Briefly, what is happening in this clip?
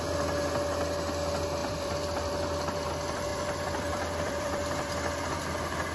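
Liebherr PR 746 crawler dozer's diesel engine running steadily under load as the machine pushes soil, growing gradually louder as it comes closer.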